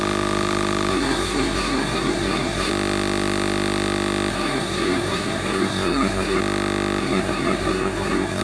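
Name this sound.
tire inflator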